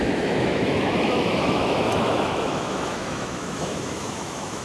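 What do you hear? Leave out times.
Ocean surf washing against the jetty and beach, with wind buffeting the microphone.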